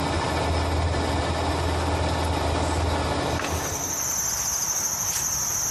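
A steady low hum in a small room for the first few seconds, then, from about four seconds in, a steady high-pitched chorus of crickets.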